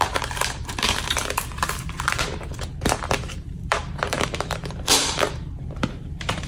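Clear plastic envelope pouches and a plastic mailer bag crinkling as they are handled, with irregular light clicks and one sharper snap a little past halfway.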